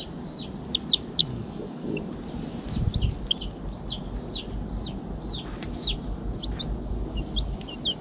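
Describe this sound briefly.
Two-week-old Rhode Island Red chicks peeping.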